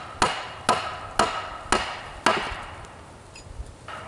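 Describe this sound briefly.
Hatchet chopping into a wooden log.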